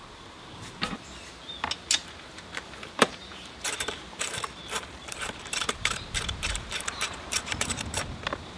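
Hand tools working on a scooter: scattered metallic clicks and clanks, one sharper knock about two and a half seconds in, then a dense run of quick clicks over a low rumble.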